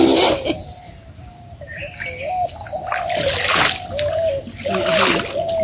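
Pond water splashed by a person's hands and arms while he stands waist-deep: a loud splash at the start, then three softer splashes and trickles over the next few seconds.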